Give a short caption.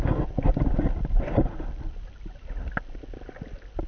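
Muffled underwater sound picked up by a GoPro camera submerged in its housing: water rushing and swirling around the camera.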